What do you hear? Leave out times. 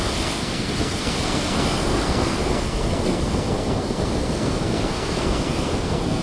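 Gulf of Mexico surf breaking and washing up a sandy beach in rolling swells, with wind buffeting the microphone.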